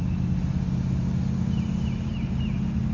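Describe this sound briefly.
Swamp ambience.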